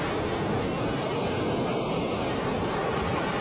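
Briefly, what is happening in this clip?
Heavy water rushing steadily as floodwater pours from open dam spillway gates into the river below.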